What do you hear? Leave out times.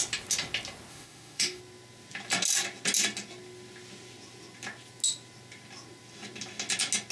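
Socket ratchet clicking in long, rapid runs as a 13 mm socket on an extension backs out a hollow center-support bolt from an E4OD/4R100 transmission case.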